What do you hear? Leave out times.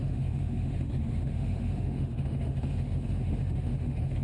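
Rat rod's engine running at low speed, heard loud from inside the cab as the car rolls along.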